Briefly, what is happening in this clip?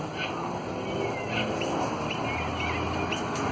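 Twenty-eight parrots (Australian ringnecks) giving short, soft chirps now and then while feeding on tipu seeds.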